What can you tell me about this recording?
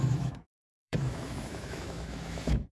Sound effects > Objects / House appliances
WNDWPlas-Samsung Galaxy Smartphone, CU Double Hung Window, Slide Open, Close Nicholas Judy TDC
A double-hung window sliding open and closed. Recorded at Lowe's.
open, slide